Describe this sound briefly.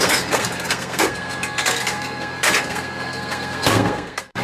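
Inside an M109A6 Paladin howitzer's crew compartment: the vehicle's machinery hums steadily under repeated metallic clanks and knocks as 155mm rounds and the breech are worked.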